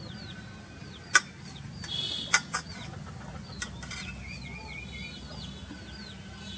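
A knife clicks sharply against a steel plate while ripe papaya is cut: one click about one and a half seconds in, then two close together near the middle, with a short rustle just before them. Birds chirp all the while in the background, a quick repeated falling chirp.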